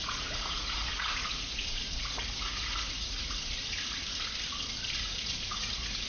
I was fascinated with the sound of this water drain ever since I was a child. remember stopping there while being on a walk with my dad and listening. one of my favorite sounds.
16 October 2010, ~21:00